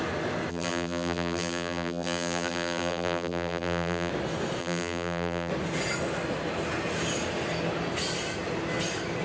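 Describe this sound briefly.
Intermodal freight cars loaded with containers and trailers rolling past with a steady rumble of steel wheels on rail.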